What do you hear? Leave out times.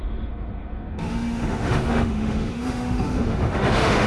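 Sport motorcycle riding along a road.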